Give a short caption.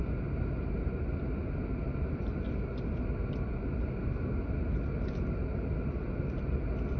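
Steady low rumble and hum inside an idling car, with faint scattered clicks from chewing and handling fried chicken and fries.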